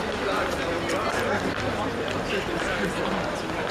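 Busy street ambience: indistinct voices of passersby talking, over a steady city background with scattered footsteps.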